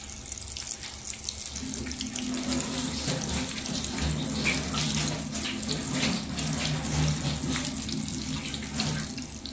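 Flour-coated fish deep-frying in a pan of hot oil: a steady sizzle with dense crackling. A low hum joins it about one and a half seconds in.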